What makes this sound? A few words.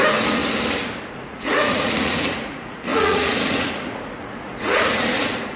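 tyre changer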